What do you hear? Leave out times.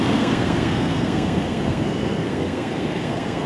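Sea surf on a beach, a steady rush of waves with low wind rumble on the microphone.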